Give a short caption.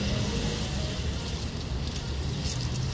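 Outdoor street ambience.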